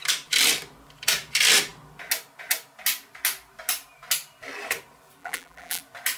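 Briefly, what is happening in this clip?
Small magnetic balls clicking and clacking as blocks and rows of them are snapped together and pressed onto the structure, in quick irregular clusters.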